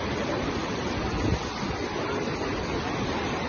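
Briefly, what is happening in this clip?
Torrent of floodwater rushing through a street between houses: a steady, even rush of fast-moving water.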